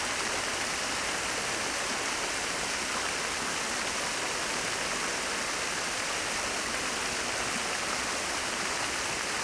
Fontaine place de la Rotonde de la Villette - Paris, 10eme (Jaurès)
Paris, France, 21 May, 16:10